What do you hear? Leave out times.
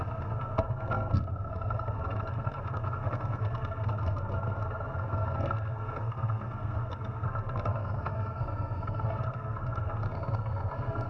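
Drift trike rolling over asphalt, a steady rough rumbling drone from the wheels on the road.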